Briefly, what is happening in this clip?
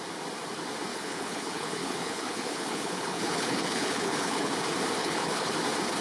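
Waterfall rushing into a pool: a steady, even wash of falling water.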